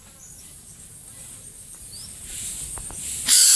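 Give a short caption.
Insects trilling steadily in a high pitch.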